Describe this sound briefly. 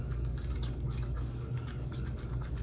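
Wet squishing and clicking of ear-cleaning solution in a dog's ear canal as the base of the ear is massaged: a rapid, irregular run of small squelches.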